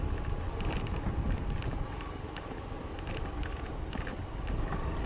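Motorcycle riding on a rough dirt road: wind buffeting the microphone over the low rumble of the engine and tyres, with small rattles and ticks from the rough surface. The noise eases a little a couple of seconds in, then builds again.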